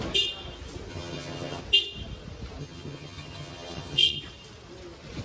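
Three short vehicle horn toots, about a second and a half to two seconds apart, over voices and traffic noise.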